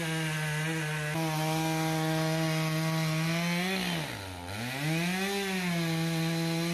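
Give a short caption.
Two-stroke chainsaw running at high revs while cutting into a block of old-growth red cedar.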